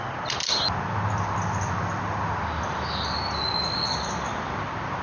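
Wire strippers snapping shut on a thin wire to strip its insulation: a quick double click about half a second in, then quiet handling of the wire.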